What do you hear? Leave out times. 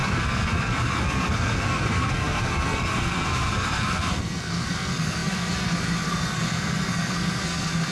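A vacuum runs steadily, drawing suction on a tractor's hydraulic fill opening so the hydraulic fluid stays in while the filter is off.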